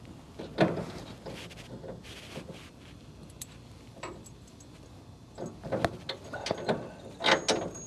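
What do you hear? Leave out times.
Metal clunks and scrapes of a steel hydraulic cylinder being worked into its mounting bracket on a truck frame: scattered knocks.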